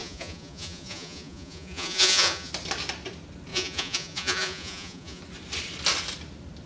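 Plastic scoop scraping and rustling in a tub of oxygen-cleaner powder: a few short, scratchy scrapes, the loudest about two seconds in.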